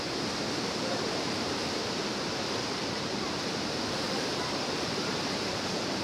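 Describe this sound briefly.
Waterfall and the whitewater below it rushing in a steady, even noise that does not change.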